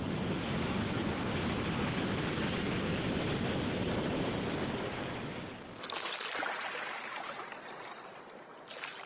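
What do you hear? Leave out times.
Sea waves breaking and washing up a shore in slow surges, three swells in all.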